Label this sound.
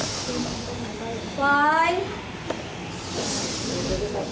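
human voice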